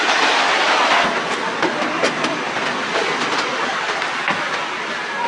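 Footsteps and knocks on a wooden hut's timber frame and floor, a few sharp knocks with the loudest about four and a half seconds in, over a steady rushing background noise.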